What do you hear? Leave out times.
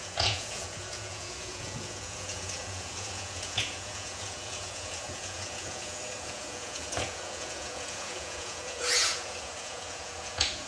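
Homemade robotic wet mop running across a tile floor.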